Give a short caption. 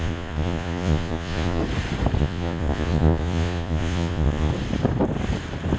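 Wind buffeting the microphone, with water rushing and splashing around a sailing dinghy under way, in gusty surges.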